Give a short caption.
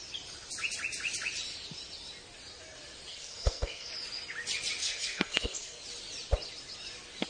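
Birds chirping and singing, with rapid trills and short whistled notes throughout.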